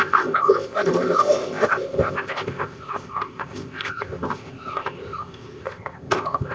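Chickens clucking in short, repeated calls, with a few sharp knocks near the end.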